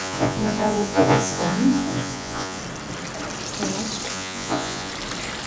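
Wooden spatula stirring stuffed pointed gourds through thick simmering gravy in a frying pan over a gas flame, with a soft sizzle and a few light knocks of the spatula against the pan.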